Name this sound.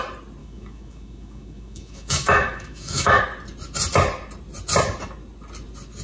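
vegetable peeler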